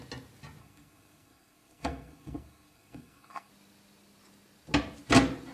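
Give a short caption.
Handling noise: a scatter of knocks, clicks and rubbing scrapes.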